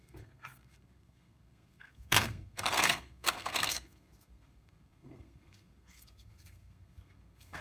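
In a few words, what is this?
mobile phones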